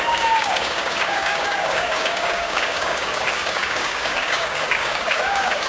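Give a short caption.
Audience applauding.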